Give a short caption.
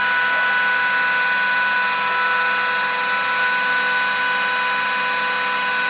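Rotary tool clamped as the spindle of a desktop CNC router, whining steadily as its bit cuts into a wooden board.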